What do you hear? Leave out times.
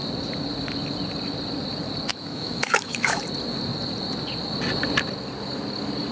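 Insects trilling steadily in a high, evenly pulsing tone, with a few short clicks and light water sounds as a caught fish is handled on the line.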